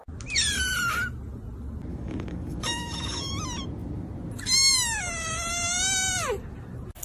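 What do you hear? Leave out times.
Kitten meowing again and again.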